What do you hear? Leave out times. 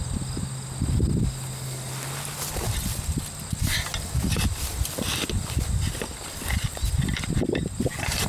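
Hands scraping and pulling through loose garden soil to uncover potatoes.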